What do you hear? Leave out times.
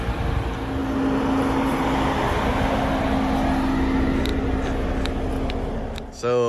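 Jeep Wranglers driving slowly off-road over soft sand, engines running at low speed.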